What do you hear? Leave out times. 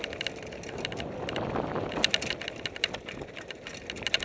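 Fuji Thrill LTX mountain bike rolling fast down a dirt singletrack: tyre and wind noise swelling and fading, broken by clusters of clicking and rattling from the bike over rough ground.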